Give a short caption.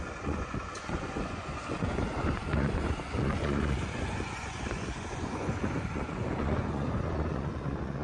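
Interstate highway traffic passing at speed, with a steady roar of tyres and engines. Wind buffets the microphone throughout.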